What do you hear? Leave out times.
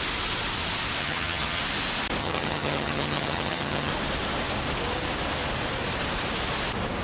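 Waterfall rushing loudly and steadily, a dense wash of falling water.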